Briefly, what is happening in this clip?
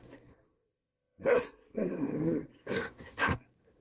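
Doberman barking in short, separate barks.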